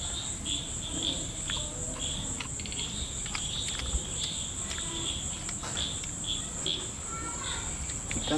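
Night insects calling steadily: one gives a continuous high trill, and another chirps in short pulses about twice a second.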